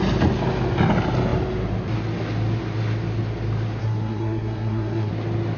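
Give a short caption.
Motor yacht under way at cruising speed: a steady engine drone with the rush of water and wind along the hull.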